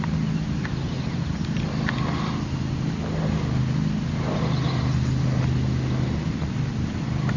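A motor running steadily at idle: an even, low engine drone that does not change.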